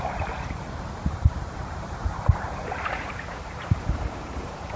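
Wind buffeting the microphone in a few short, low thumps, over faint outdoor background noise.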